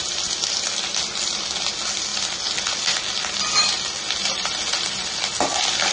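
Grated coconut, shallots and dried red chillies sizzling in hot oil in a metal kadai: a steady hiss with scattered light crackles. About five and a half seconds in, a metal ladle knocks against the pan as stirring begins.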